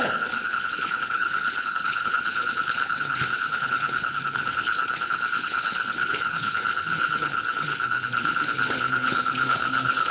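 A steady, rapidly pulsing high trill, typical of crickets calling at night, runs unbroken throughout. Faint voices sound in the background from about two-thirds of the way in.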